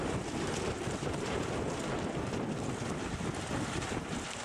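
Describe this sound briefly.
Mobile sand washing and screening plant running steadily: drive motors, belt conveyors and a bucket-wheel sand washer, with water gushing from its outlet. Wind buffets the microphone throughout.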